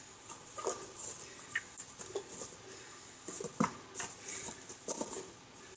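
Slow, close-up chewing of crunchy microwaved cornstarch chunks: faint, irregular crackles and small crunches, with a sharper click about three and a half seconds in.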